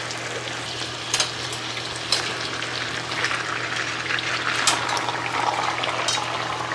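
Marinated beef chunks sizzling as they go into hot oil and butter in a wok with softened onions and garlic, the frying growing fuller as more meat is added, with a few sharp clinks of a metal utensil against the wok.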